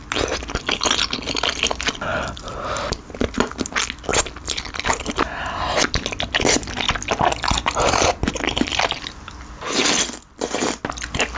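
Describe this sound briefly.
Close-miked eating: chewing and biting on braised spicy chicken and glass noodles, a dense, irregular run of small mouth clicks and smacks.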